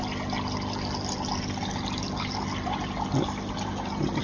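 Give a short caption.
Water steadily pouring and trickling from an aquaponics grow bed's drain pipe into the sump tank as the bed's siphon starts to trigger, over a steady low hum.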